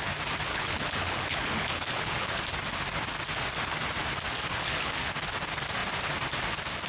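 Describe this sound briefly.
Heavy rain falling steadily on a wooden deck and dense leaves, with water streaming off the edge of a thatched roof: an even hiss laced with fine pattering of drops.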